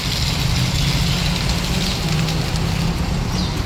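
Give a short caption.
Steady low rumble of outdoor background noise, with a few short faint high chirps.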